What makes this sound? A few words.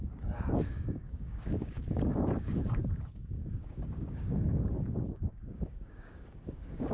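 wind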